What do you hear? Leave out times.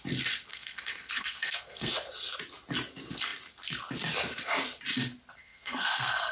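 Crisp puffed rice (muri) being mixed by hand in a steel plate and chewed: a run of quick crackles and crunches with soft low thuds.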